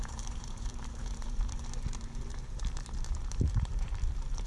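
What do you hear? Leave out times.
Sticks of chewing gum sizzling and crackling with many small pops as they melt and bubble in a saucepan with a little hot water.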